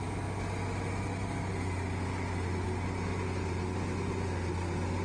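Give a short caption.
Crawler bulldozer's diesel engine running steadily under load as it pushes soil.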